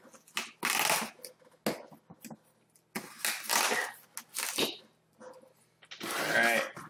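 A knife slicing through the packing tape and cardboard of a shipping box in several scraping strokes, then tape tearing as the flap is pulled open near the end.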